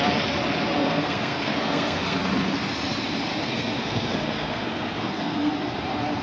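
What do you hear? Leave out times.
HO scale model Amtrak passenger train running on the layout's track: a steady hum of the locomotive's electric motor and the whirr and rattle of the wheels on the rails.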